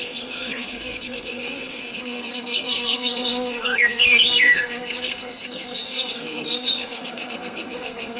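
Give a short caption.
Many honeybees buzzing together in a steady, pulsing drone, with a high, fast, even trill above it. A few short chirps rise out of it late on.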